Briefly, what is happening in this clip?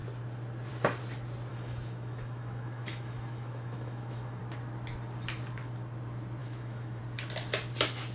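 Hands handling an iPad Mini tablet and its cardboard box on a table.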